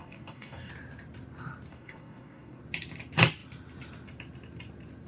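Small precision screwdriver clicking and scraping as it backs out the tiny screws holding a LeapPad 3 tablet's main board, with one sharp knock about three and a half seconds in.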